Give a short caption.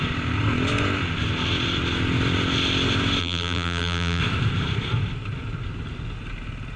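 KTM 450 single-cylinder four-stroke dirt bike engine, heard from a helmet-mounted camera, revving up and down again and again as the bike is ridden over sand.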